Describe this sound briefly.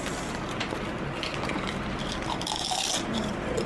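Paper takeaway bag rustling and crinkling as it is handled.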